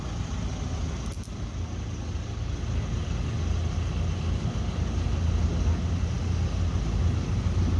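Steady low mechanical hum under an even wash of background noise.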